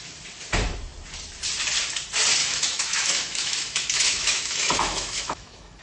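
Kitchen handling sounds: a refrigerator door thumps shut about a second in, followed by rustling and light knocks as things are handled at the stove and a spoon is put into a saucepan.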